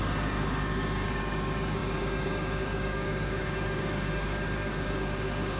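Diesel engine of a Dynapac SD2500CS asphalt paver running steadily, heard close to the open engine bay, with a thin steady whine over the engine drone.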